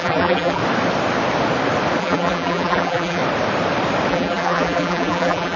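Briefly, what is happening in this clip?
Small mountain stream running over rocks: a steady, even rushing of water.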